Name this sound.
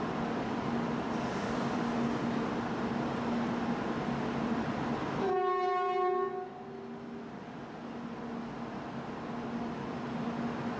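train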